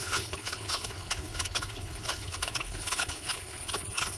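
Hand vegetable peeler scraping thin strips of rind off a breadfruit: a run of short, sharp scraping strokes, irregular, a few each second.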